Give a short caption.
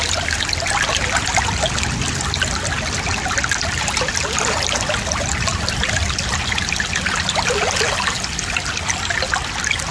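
Shallow stream flowing and babbling over stones, heard through a Samsung Galaxy Note 20 Ultra phone's built-in microphone, with frequent small splashes and a steady low rumble underneath.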